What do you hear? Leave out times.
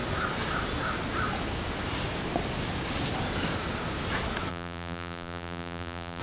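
Steady high-pitched drone of an insect chorus.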